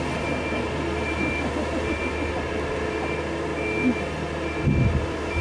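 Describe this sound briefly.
Mobile boat hoist (travel lift) driving slowly along the quay.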